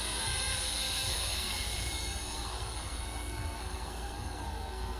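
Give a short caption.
BetaFPV Beta75X whoop quadcopter's motors and propellers whining, the pitch rising and falling as the throttle changes in flight.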